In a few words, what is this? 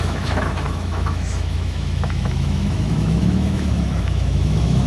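truck engine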